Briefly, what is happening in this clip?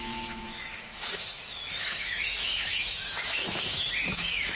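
Small birds chirping in a bamboo grove.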